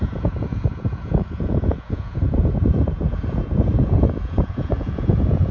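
A New Holland tractor engine droning steadily under load as it pulls a tillage implement across the field. An uneven low rumble, wind buffeting the phone's microphone, is the loudest part.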